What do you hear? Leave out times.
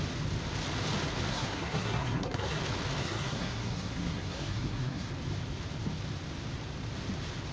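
Heavy rain falling on a moving car's roof and windscreen, heard from inside the cabin, as a steady hiss over a constant low rumble of the car running on the wet road.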